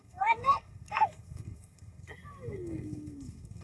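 Children's wordless voices: a few quick, high squealing calls, then a long falling 'ooh', and another call near the end, over a steady low rumble inside a car.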